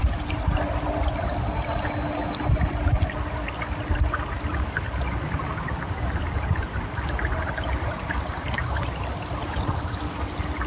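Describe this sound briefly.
Shallow creek trickling over rocks, faint.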